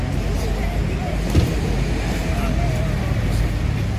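Outdoor beach ambience: distant voices over a steady low rumble, with one short knock about a second in.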